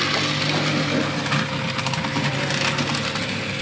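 Dapol N gauge Schools class locomotive test-running on DC after repair: its small electric motor hums steadily while the wheels click over the track. The hum drops away near the end.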